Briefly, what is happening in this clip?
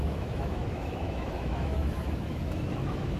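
Steady low background rumble with faint, indistinct voices.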